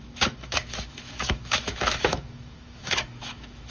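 Tarot cards being shuffled in the hands: a quick run of papery slaps and riffles that pauses about two and a half seconds in, then a short last flurry.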